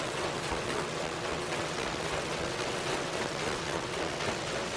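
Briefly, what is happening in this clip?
A paddle boat under way: a steady rush of water churned by its paddle wheel, with a constant low engine hum underneath.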